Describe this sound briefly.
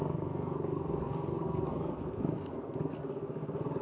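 KTM Duke motorcycle's single-cylinder engine running under way, its pitch shifting as the rider speeds up and eases off.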